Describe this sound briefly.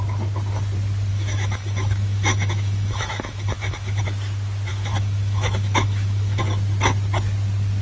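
Glass dip pen's glass nib scratching across paper as words are handwritten, in short strokes that come in quick clusters, over a steady low hum.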